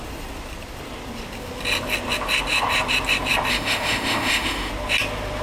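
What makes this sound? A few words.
nail file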